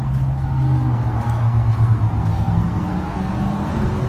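A motor vehicle's engine running with a steady hum, its pitch climbing through the second half as it speeds up.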